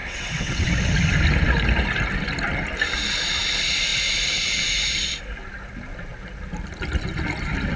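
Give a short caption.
A scuba diver breathing underwater through a regulator.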